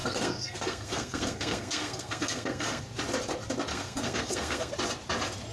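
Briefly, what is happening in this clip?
Domestic pigeons cooing in low, wavering coos that run on throughout, with short high chirps now and then and scattered clicks of handling.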